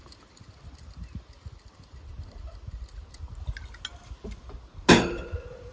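A single sharp clank of metal cooking gear about four and a half seconds in, ringing on with a steady tone as it fades, amid faint scattered clicks.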